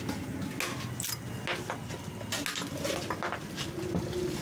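Heavy chopping knife striking a wooden root log, roughly seven sharp chops at an uneven pace, about one every half second to second, as the top of the log is cut down.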